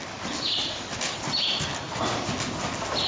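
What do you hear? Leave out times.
Hoofbeats of a ridden horse trotting on soft dirt arena footing: muffled thuds with light clicks.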